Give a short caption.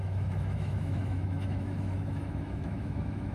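JCB wheel loader's diesel engine running steadily as the machine levels gravel, a continuous low engine note.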